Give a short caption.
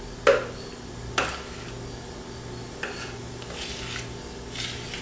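Cake pan knocking against a countertop as it is handled.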